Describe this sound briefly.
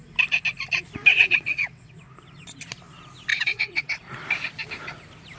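Black francolins calling: several bursts of harsh, rapid clucking notes in quick series.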